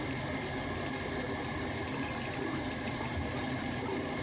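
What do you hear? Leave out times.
Bathroom sink faucet running steadily, water streaming into the basin.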